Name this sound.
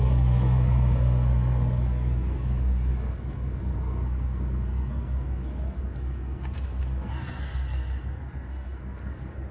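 vehicle engine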